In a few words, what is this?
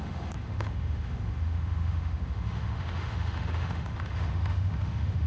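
wind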